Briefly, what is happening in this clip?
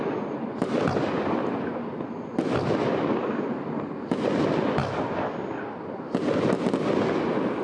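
A 16-shot consumer fireworks cake firing shot after shot.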